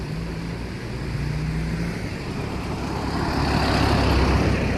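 Silver minivan driving past close by, its engine and tyre noise swelling to a peak about four seconds in, then easing off.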